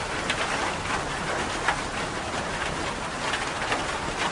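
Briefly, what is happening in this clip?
Steady heavy rain: a constant hiss of falling rain with close drops tapping sharply now and then.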